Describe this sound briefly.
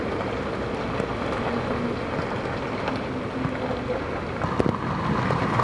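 Heavy thunderstorm rain falling steadily.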